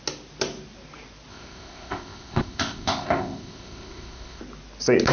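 AC contactor pulling in with one sharp clack about two and a half seconds in as the start push button is pressed, starting the control circuit. A faint low hum stays on after it, and two lighter clicks come about half a second in.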